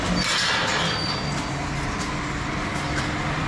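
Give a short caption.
An engine running steadily.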